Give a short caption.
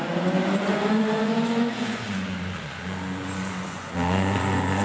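Peugeot 106 hatchback engines revving hard and easing off over and over through slalom turns.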